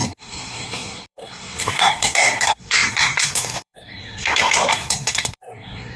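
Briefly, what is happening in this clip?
A plastic cup clattering as it falls and tumbles over hard ground: bursts of rapid knocks and rattles, separated by short pauses.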